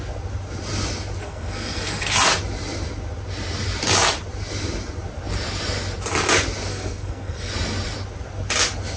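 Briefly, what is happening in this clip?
Plush fabric and seams of a large stuffed toy horse being torn apart by hand.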